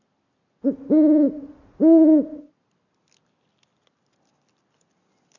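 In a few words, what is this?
owl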